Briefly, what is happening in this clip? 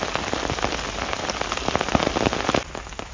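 Heavy, steady rain pattering on a camouflage army basha tarp overhead and on the leaf-covered forest floor.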